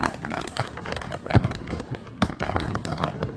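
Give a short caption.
Quick clatter of clicks and knocks as treats are put into a wooden seek-a-treat dog puzzle and it is handled.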